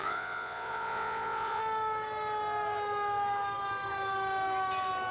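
Fire truck siren sounding loudly: its pitch climbs quickly at the start, then sinks slowly and steadily across the rest of the sound.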